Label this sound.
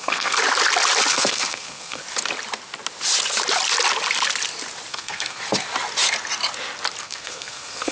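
water splashing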